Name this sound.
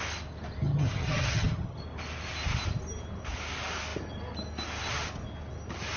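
brush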